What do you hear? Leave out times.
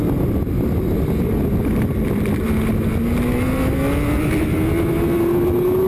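Racing motorcycle engine heard close up from an onboard camera at race speed. Its pitch climbs with the throttle and drops off sharply several times as the rider shifts and rolls off for corners.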